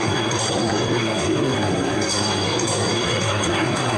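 Taiko drumming: large barrel-shaped Japanese drums beaten in a dense, continuous, loud pattern, with small hand cymbals ringing out several times over it.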